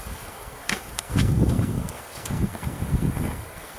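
Footsteps on the ground: a few dull thuds, with some light clicks about a second in.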